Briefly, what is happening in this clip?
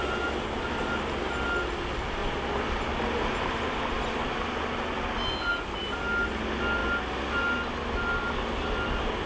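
Bulldozer diesel engine running steadily.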